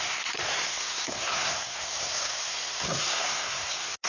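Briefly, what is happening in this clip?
Pieces of battered peacock bass and peppers sizzling in sweet and sour sauce in a frying pan, with a metal spoon stirring and scraping against the pan in frequent short clicks.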